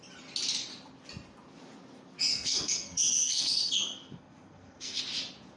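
A flock of masked lovebirds chirping in short bursts of high, sharp calls. The busiest and loudest bout runs from about two and a half to four and a half seconds in, with shorter bursts near the start and near the end.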